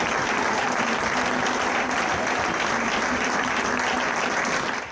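Theatre audience applauding steadily, fading out near the end.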